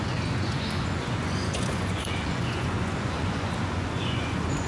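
Birds chirping now and then over a steady low outdoor rumble, with a few faint clicks.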